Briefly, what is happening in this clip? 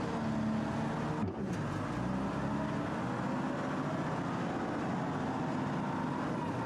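Volvo L150H wheel loader's diesel engine working as the loader moves sand, its pitch rising and falling with the throttle.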